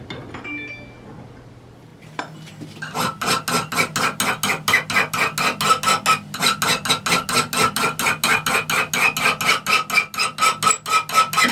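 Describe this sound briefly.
A hand file is drawn in rapid, regular strokes across a steel knife blank cut from a lawnmower blade. The blank is clamped in a bench vise, and the steel rings with each stroke.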